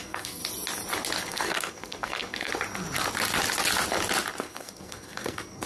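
Foil-lined plastic pouch crinkling and crackling in the hands as its sealed top is pinched and torn open, a dense run of sharp crackles.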